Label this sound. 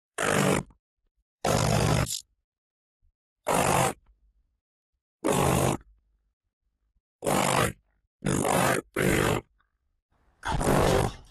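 sound effect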